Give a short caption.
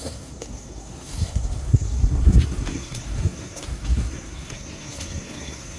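Insects trilling in a steady, high, even tone.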